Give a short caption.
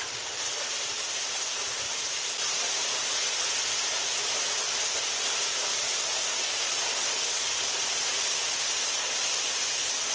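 Loram railway ballast-cleaning machine at work.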